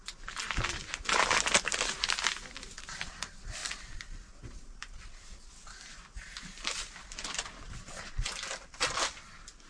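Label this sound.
rustling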